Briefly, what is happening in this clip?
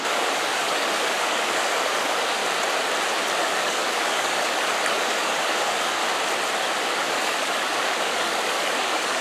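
Creek water running over a shallow rocky riffle.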